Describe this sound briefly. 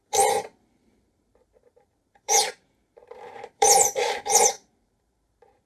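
Triangular saw file rasping across the teeth of a dovetail saw in short, separate strokes, singly and in quick runs of two or three with pauses between, each stroke carrying a ringing note. This is the re-toothing stage of filing both sides of each rip-cut tooth until the flat on its tip is gone.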